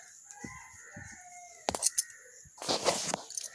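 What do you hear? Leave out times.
Hand-milking of a cow into a steel pot.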